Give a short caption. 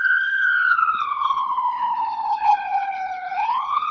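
A siren wailing in a slow rise and fall of pitch.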